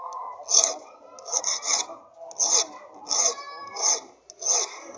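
Steel hand file rasping back and forth on a small piece of metal in even strokes, about one and a half a second: a key being cut by hand.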